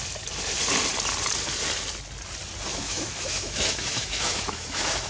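Outdoor forest ambience: a rushing hiss that swells and fades every second or so.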